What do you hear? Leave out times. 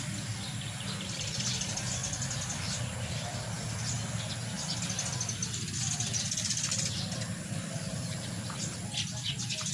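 Gloved hands turning and mixing a dry potting mix of soil and carbonized rice hull in a plastic basin, a crisp rustling and crunching.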